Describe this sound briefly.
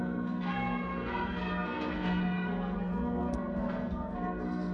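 A ring of church bells being rung in changes, half-muffled: each bell's clear open stroke alternates with a dull muffled stroke in a steady, unbroken sequence of strikes.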